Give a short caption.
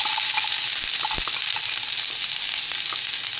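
Chopped garlic sizzling and crackling in hot coconut oil in a stainless steel pan.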